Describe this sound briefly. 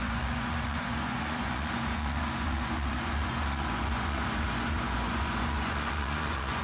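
Diesel tractor engines, a three-cylinder Ford 4610 and a four-cylinder Massey Ferguson 165, running hard together as they pull a loaded sugarcane trolley out of a field.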